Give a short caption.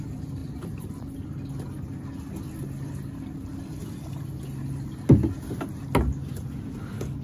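Outboard motor idling with a steady low hum.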